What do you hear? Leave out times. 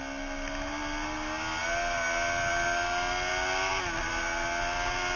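Suzuki sportbike's engine heard from a camera mounted on the bike at speed.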